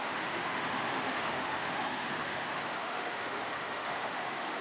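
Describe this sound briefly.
Lionel GP20 O-gauge toy diesel locomotive running steadily around three-rail track, its electric motor whirring and wheels rattling on the rails.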